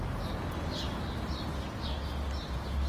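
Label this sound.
bird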